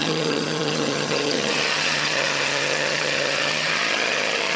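Electric jigsaw running steadily as its blade cuts through half-inch plywood.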